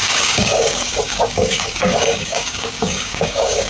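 Chopped onion, garlic and ginger sizzling in butter in a pan, being sautéed until they brown, with a wooden spatula scraping and tapping against the pan as it stirs. The sizzle is strongest in the first second or so and then eases.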